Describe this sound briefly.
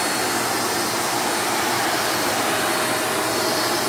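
Canister vacuum cleaner running steadily, a loud rush of air over a constant motor whine, as its floor nozzle works over a tile floor.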